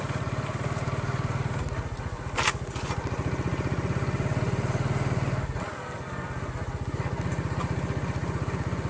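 Motorcycle engine running under way with a steady firing beat. It pulls harder from about one and a half seconds in, eases off about five and a half seconds in, and the low engine note drops away just before the end. One sharp click about two and a half seconds in.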